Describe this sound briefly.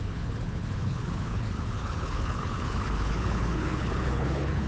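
A motorcycle's engine runs steadily with road noise while riding slowly in dense scooter and car traffic.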